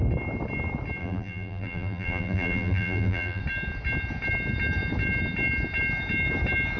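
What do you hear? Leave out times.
Loaded covered hopper cars rolling slowly through a grade crossing, wheels rumbling and clacking on the rails, while the crossing bell rings steadily.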